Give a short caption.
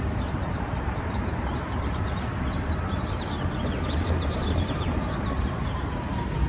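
Small birds chirping over a steady low rumble of street traffic.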